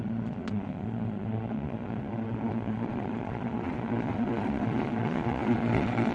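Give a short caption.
Two-stroke outboard engines of a pack of kyotei racing hydroplanes running flat out, the drone growing louder as the boats approach.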